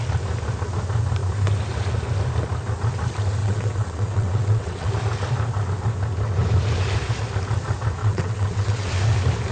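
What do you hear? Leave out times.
A small boat's engine running steadily as the boat moves over choppy sea, with water rushing past.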